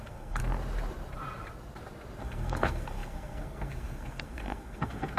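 Low rumble of a stationary car idling, heard from inside the cabin, with a few sharp clicks, a cluster of them near the end.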